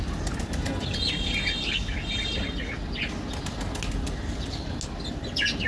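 Small birds chirping in the background, with a few sharp clicks about halfway through as a milk chocolate bar is snapped apart by hand.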